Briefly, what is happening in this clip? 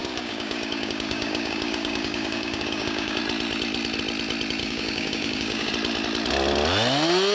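Two-stroke chainsaw ripping lengthwise along a log, guided by a small bar-mounted chainsaw mill.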